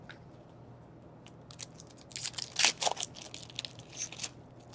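Plastic-foil hockey card pack wrapper crinkling and crackling in the hands as a pack is opened and its cards handled, with a burst of crackles about two to three seconds in and a few more near the end.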